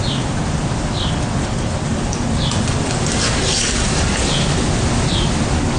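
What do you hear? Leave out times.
Guinea pigs chewing and tugging at an avocado leaf and fresh grass.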